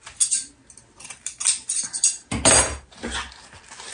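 Metallic wired ribbon being handled and pulled, rustling and crinkling, with scattered light clicks. One louder sharp knock comes about two and a half seconds in, as scissors are put down on the cutting mat.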